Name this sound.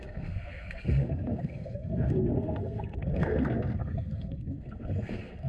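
air bubbles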